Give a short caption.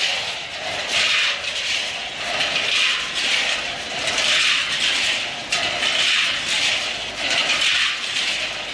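Raw peanuts tumbling and rattling against the inside of a rotating stainless-steel spiral mixing drum: a continuous scraping rush that swells and eases in a rough rhythm as the drum turns.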